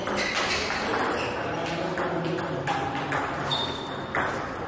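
A celluloid/plastic table tennis ball clicking sharply off rubber bats and the table as a rally ends, then a few scattered bounces. The clicks come unevenly: a couple close together near the start and single ones about three and four and a half seconds in.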